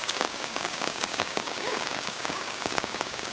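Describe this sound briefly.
Steady rain, a dense patter of drops.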